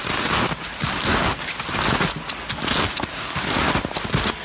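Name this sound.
snowshoe footsteps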